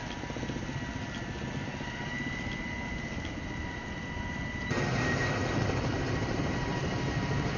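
Helicopter running overhead: a steady engine and rotor noise with a thin, steady high whine, getting louder about five seconds in.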